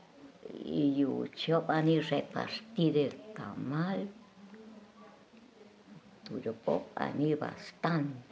Speech > Solo speech
Doña Rosaura habla Chorti Honduras Copan
Voice of Doña Rosaura, one of the last speakers of the "Chorti" indigenous language in Copan Ruinas, Honduras. His project tries to record the sounds of the last speakers of the almost extinct language named Chorti, from Mayan heritage.
ancestral, chorti, copan, field-recording, honduras, indigenous, language